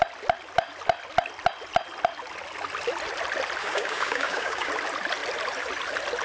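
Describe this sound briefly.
Shallow stream running over rocks, a steady rush of water.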